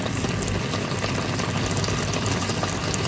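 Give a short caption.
Roasted-chili-paste sauce bubbling and sizzling steadily around surf clams in a frying pan, over a steady low hum.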